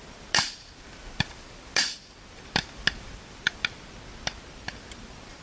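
Two loud shotgun shots about a second and a half apart, each with a short echo. Several fainter, sharper cracks follow over the next three seconds.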